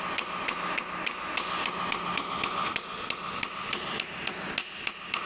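Ball-peen hammer tapping steadily, about three light taps a second, on a paper template pressed against a steel frame plate, cutting the paper along the metal's edges.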